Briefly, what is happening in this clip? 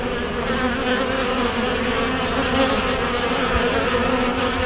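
A cast swarm of honeybees buzzing steadily at a top-bar hive entrance as the colony settles into its new hive, with workers fanning their wings at the entrance.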